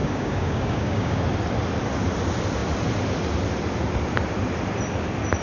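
Steady rushing noise of ocean surf breaking below, mixed with wind on the microphone, with two faint clicks about four and five and a half seconds in.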